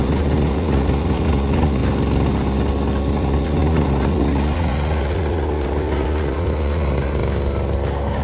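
Petrol brush cutter's small engine idling at a steady speed.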